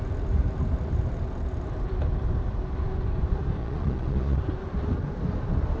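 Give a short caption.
Wind rushing over the microphone and the tyre rumble of a Giant Talon 2 mountain bike riding on an asphalt road.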